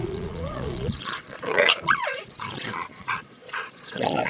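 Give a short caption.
Steady low wind rumble with a few faint whines.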